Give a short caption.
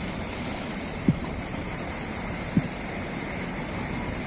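Steady rushing wash of water along the hull of a moving outrigger fishing boat.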